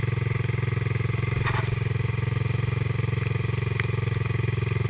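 Sport ATV engine idling steadily with an even, rapid throb.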